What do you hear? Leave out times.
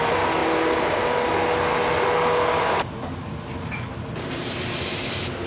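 Restaurant kitchen cooking sounds: a steady sizzling hiss with a few sharp clinks.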